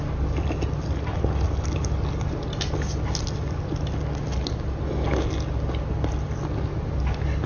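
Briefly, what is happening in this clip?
A person slurping and chewing spicy Samyang instant noodles eaten with chopsticks, close to the microphone.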